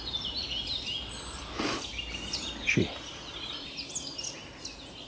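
Small woodland songbirds chirping and trilling, many short high calls overlapping. Two brief noises cut in about one and a half and two and a half seconds in.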